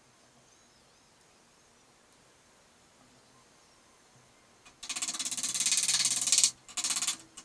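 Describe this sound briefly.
Rapid light hammer taps against a dolly on the steel sheet metal around a Triumph TR250's headlight opening, working a sucked-in curve back out flat.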